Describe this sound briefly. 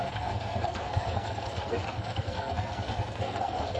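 Engine running steadily.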